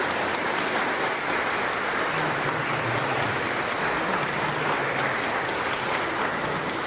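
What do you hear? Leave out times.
Crowd applause.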